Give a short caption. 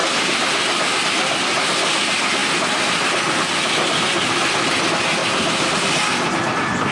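Rumely steam traction engine running, a steady hiss of steam with rhythmic clatter.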